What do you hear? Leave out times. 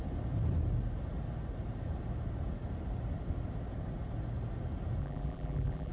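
Steady road and engine noise inside the cabin of a car driving at highway speed, a low rumble with a hiss of tyres and wind above it.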